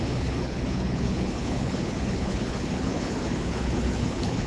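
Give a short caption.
A locomotive-hauled passenger train rolling slowly past while shunting in reverse: a steady rumble of wheels on rail with a low diesel hum.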